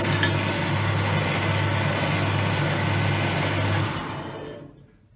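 Jet variable-speed bandsaw running with no load, a steady hum, then switched off and winding down, fading out over about a second around three and a half to four and a half seconds in. Near the end, a few light clinks as the stainless steel knife blank is handled on the metal saw table.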